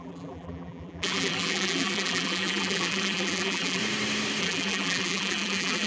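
Glass countertop blender starts abruptly about half a second in and runs at a steady speed, its motor humming evenly as it mixes a full jar of liquid egg-and-milk batter.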